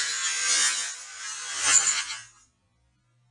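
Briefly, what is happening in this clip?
A plastic 3x3 speedcube being turned by hand.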